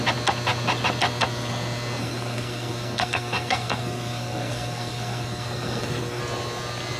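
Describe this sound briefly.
Steady low electrical hum.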